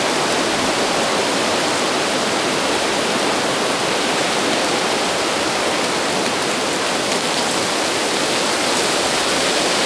Wind blowing through cottonwood trees on a hot June day in a canyon in Grand Staircase/Escalante National Monument, Utah. This recording is a combination of three recordings I made with a Tascam DR-40. I cut out any mic noise and removed some of the lower frequencies to reduce mic noise. You can hear the leaves clattering together pretty well, and no cars or airplane noise.
ambience, breeze, canyon, cottonwoods, desert, field-recording, nature, trees, weather, wind